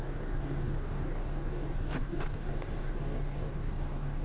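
Car engine idling with a steady low hum, with a few light clicks about two seconds in.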